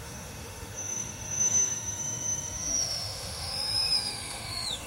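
Electric ducted fan of a radio-controlled model jet whining high and steady in flight. Its pitch steps down about two and a half seconds in, then falls steeply near the end as the throttle is cut for the landing approach.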